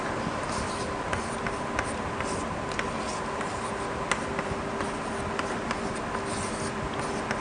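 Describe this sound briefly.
Chalk writing on a blackboard: short taps and brief scratchy strokes as an equation is chalked out, over a faint steady hum.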